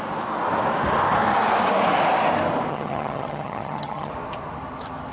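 A road vehicle passing by: tyre and engine noise swells to a peak about one and a half seconds in, then fades away.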